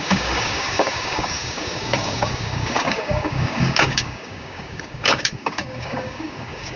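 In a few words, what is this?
staple gun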